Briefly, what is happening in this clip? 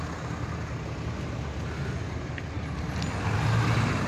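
Road traffic: a steady low engine rumble.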